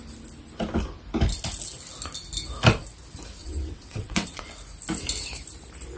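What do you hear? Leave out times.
Kitten playing with a feather wand toy: irregular rustles, taps and light thumps as it grabs and bats the feathers and paws at the carpeted cat tree.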